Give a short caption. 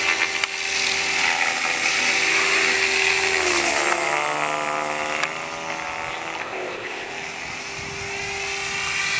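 Mikado Logo 480 electric RC helicopter in 3D flight: a steady high motor whine with rotor buzz that swells and fades as it moves around.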